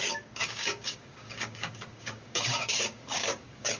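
Mason's trowel scraping and working wet cement mortar on brickwork around a PVC pipe fitting: a series of short, irregular scrapes, about three a second.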